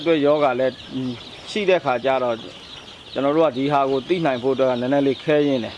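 A man talking in bursts with short pauses, over steady cheeping from a pen of young chicks.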